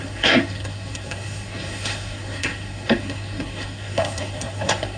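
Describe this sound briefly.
Irregular clicks, knocks and rattles of a portable metal band saw's levers, handle and clamp being worked by hand, the saw's motor not running, over a steady low hum.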